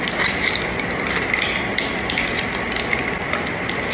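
Plastic-and-foil blister pack of paracetamol tablets crackling and clicking in the hands as the tablets are pressed out, a few light clicks mostly in the first half, over a steady room hum.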